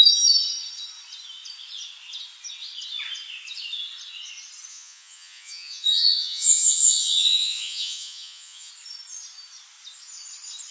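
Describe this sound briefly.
Small birds singing.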